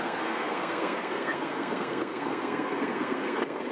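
GO Transit bilevel passenger coaches rolling past close by, a steady noise of steel wheels running on the rails, with a brief dip in loudness near the end.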